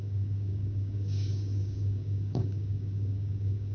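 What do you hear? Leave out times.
Steady low hum of indoor room tone.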